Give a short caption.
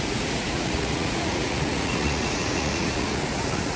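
Fast-flowing muddy river rushing through rapids: a steady, even rush of water.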